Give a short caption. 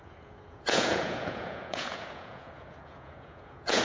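A 200 g consumer firework cake firing shot after shot.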